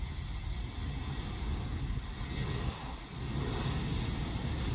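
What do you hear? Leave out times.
Boeing 737-800 jet engines spooling up to takeoff power: a rising fan whine.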